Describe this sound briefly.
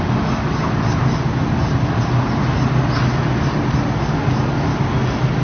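Fingertips swiping repeatedly across a MacBook Pro's glass trackpad in two-finger scroll strokes.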